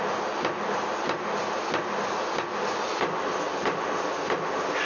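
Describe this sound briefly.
Mechanical power press punching razor-blade tape from steel strip.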